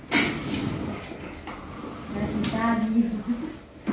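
A sudden noise about a third of a second in, the loudest moment, fading away, then indistinct voices of people in the room.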